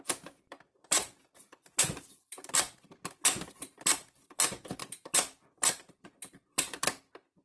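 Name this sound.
slide switch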